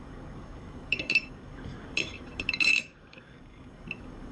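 A scatter of light clinks and taps on a porcelain plate as small pieces of a chocolate candy kit are handled on it, the loudest near three seconds in.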